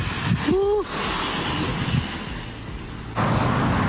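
Steady outdoor road and wind noise on the microphone, with one short rising-then-falling voice call about a second in. Near the end the noise turns suddenly louder and fuller.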